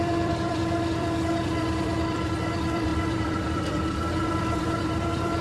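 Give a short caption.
IMT 533 tractor's three-cylinder diesel engine running steadily under load, driving a Panex AGM 155 cm flail mulcher that is cutting grass. A steady droning whine sits over the engine noise.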